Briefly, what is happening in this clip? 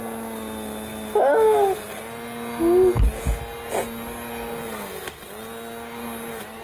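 Small battery-powered fan of a toy bubble gun running with a steady electric hum, dipping briefly a few times as it is held against a child's hair.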